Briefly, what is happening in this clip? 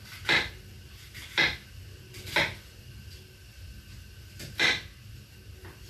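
Kitchen utensils knocking and clinking as food is handled.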